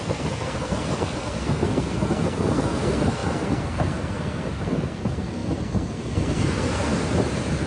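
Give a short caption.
Small waves breaking and washing onto a shingle beach, with wind buffeting the microphone.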